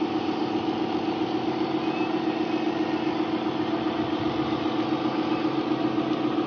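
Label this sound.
RC truck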